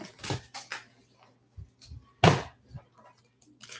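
Pokémon trading cards being handled and set down. There are a few short taps and rustles, and the sharpest comes about two and a half seconds in.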